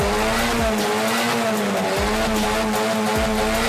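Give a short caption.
Lada's four-cylinder petrol engine, driving an oversized Kirovets tractor turbocharger, revving. It climbs from idle to a held higher speed.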